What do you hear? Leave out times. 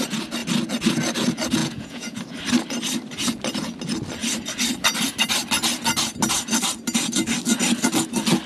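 A farrier's hoof rasp filing across the ground surface of a horse's hoof in quick, repeated back-and-forth strokes, with a few brief pauses between runs.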